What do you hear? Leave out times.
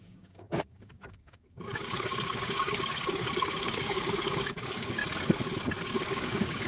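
Hand hacksaw cutting through a bar of O1 tool steel clamped in a vise, a steady rasping of the blade on the metal.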